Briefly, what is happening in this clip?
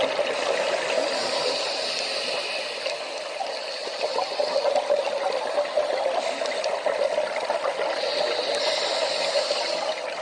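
Underwater ambience picked up by a dive camera: a steady rushing water noise.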